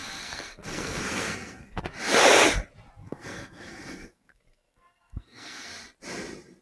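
Short breathy noises, a person breathing and sniffing close to the microphone, about six in all, with the loudest about two seconds in.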